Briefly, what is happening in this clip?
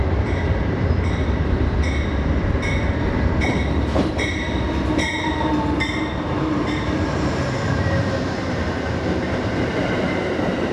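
Amtrak passenger trains hauled by GE Genesis diesel locomotives passing, with a steady rumble of engine and cars.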